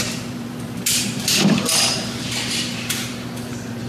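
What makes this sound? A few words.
gunshot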